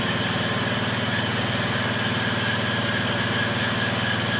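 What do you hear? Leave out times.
Small gasoline engine running steadily, driving a homemade bandsaw while a wooden board is fed through the blade.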